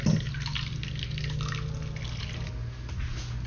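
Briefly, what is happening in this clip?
Thick blended sauce pouring from a blender jar into a saucepan.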